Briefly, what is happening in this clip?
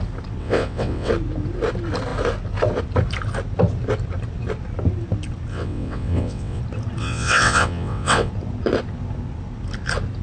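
Close-up chewing and crunching of food in the mouth: many short crisp clicks in an uneven run, with a few louder crunches spread through it.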